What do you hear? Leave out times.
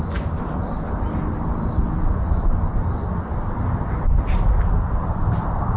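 Cricket chirping in a steady, even rhythm over a low background rumble.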